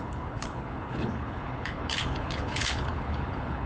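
A pistol being picked up off the bench and handled, giving a series of short metallic clicks and scrapes, with the loudest near the end.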